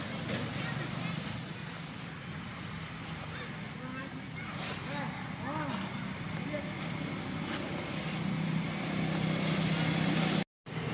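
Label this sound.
motor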